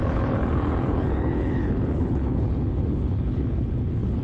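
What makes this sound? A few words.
motorcycle engine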